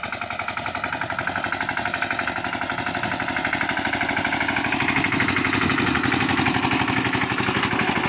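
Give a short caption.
Mahindra 215 mini tractor's single-cylinder diesel engine running under load while driving a rotavator through dry soil, with a fast, even engine pulse. It fades as the tractor moves away and grows louder again as it comes back close.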